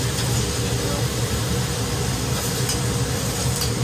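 Okonomiyaki and egg sizzling on a steel teppan griddle over a steady low hum, with two sharp clicks of metal spatulas on the griddle, about three seconds in and again near the end.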